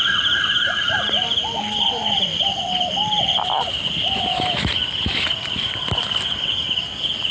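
A steady, pulsing, high trill of night insects, with a run of short, wavering calls over the first half that are typical of frogs. A few sharp clicks come later.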